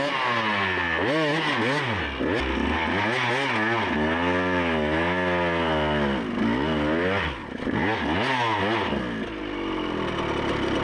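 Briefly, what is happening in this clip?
KTM 200 XC-W's single-cylinder two-stroke engine revving up and down again and again through low-speed trail riding, with clattering and scraping as brush and branches strike the bike.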